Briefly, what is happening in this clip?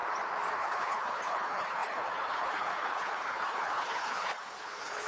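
Steady roar of road traffic, with faint, high, short bird chirps over it.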